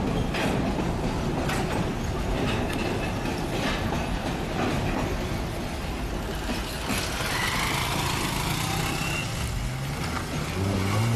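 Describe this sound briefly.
Loaded iron-ore freight wagons rolling past, their wheels clacking and knocking over the rail joints with a dozen or so sharp, separate knocks.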